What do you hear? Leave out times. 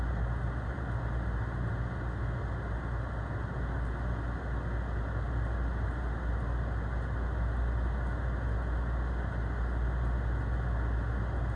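Commuter train running, heard from inside the passenger car: a steady low rumble of wheels on track.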